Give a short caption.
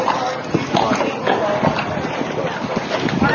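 Hoofbeats of a horse cantering on a sand arena surface, a run of soft, even strokes.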